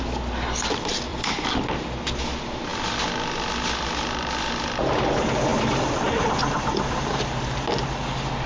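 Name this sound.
kitchen clatter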